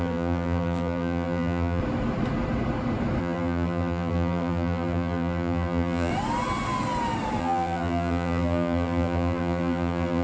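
Steady fan noise and hum from a rack of running Apple Xserve cluster nodes. About six seconds in, a freshly powered-on node's fans spin up with a whine that rises quickly and then falls slowly over about four seconds as the server boots.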